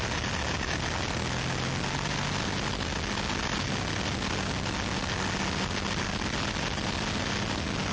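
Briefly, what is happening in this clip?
Onboard sound of a Suzuki SV650's 645 cc V-twin engine at track speed, its note rising and falling with the throttle and gear changes, under loud wind rushing over the camera microphone.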